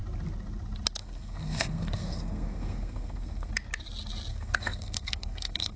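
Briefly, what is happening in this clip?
A steady low hum with scattered light clicks and rustles as a toy poodle puppy moves about on soft fabric bedding.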